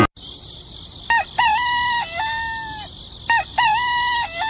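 A rooster crows twice, each crow about a second and a half long, over a steady high hiss. Just before the first crow, a loud sound cuts off abruptly.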